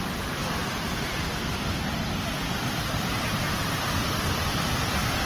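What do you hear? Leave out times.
Pykara Falls rushing over a wide, tiered cascade of rocks.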